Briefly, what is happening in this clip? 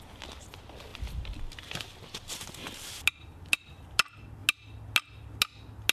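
A hammer pounding a dog-proof raccoon trap into the ground.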